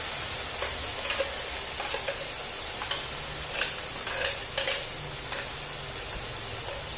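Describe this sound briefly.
Ground chili spice paste sizzling in hot oil in a wok, with many scattered spitting pops.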